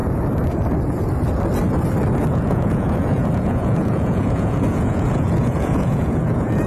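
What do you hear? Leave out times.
A loud, steady low roar of outdoor noise.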